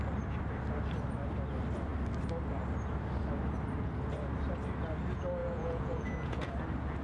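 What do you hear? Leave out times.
Indistinct voices of a crowd over a steady low rumble.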